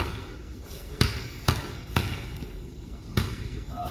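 Basketball being dribbled on a hardwood gym floor: five bounces at uneven spacing, with a longer gap before the last one.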